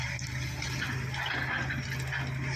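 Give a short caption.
Diesel engines of a SANY crawler excavator and a Shantui SD16 bulldozer running steadily while clearing brush, with irregular bursts of crackling and clatter over the engine hum.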